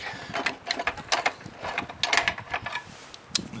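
Metal parts of a Gravely C8 tractor's high-low planetary assembly clicking and clinking against each other and the transmission housing as the assembly is worked out by hand: a string of short, sharp clicks.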